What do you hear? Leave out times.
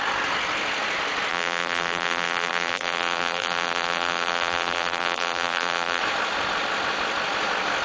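Duramax V8 turbodiesel of a 2008 Chevy Silverado HD idling under the open hood with the AC compressor running on max, a loud, even rush of engine-bay noise.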